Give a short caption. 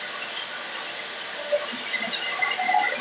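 A soap extruder running steadily: its electric motor and screw hum with a constant hiss, and short squeaks come and go.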